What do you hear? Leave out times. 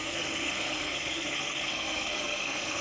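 Compressor nebulizer running steadily: an even motor hum and hiss as it turns medicine into a mist through the mask, used here to loosen phlegm.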